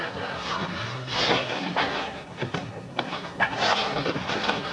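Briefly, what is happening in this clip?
Two men grappling in gis: straining grunts, hard breathing and scuffling on the mats, with unclear shouts from the people around them.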